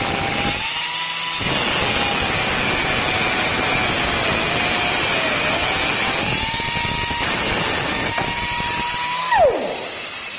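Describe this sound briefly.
Pneumatic circular saw cutting a granite slab: a high air-motor whine over the grinding hiss of the blade in the stone, its pitch sagging under load and rising again when the blade runs freer.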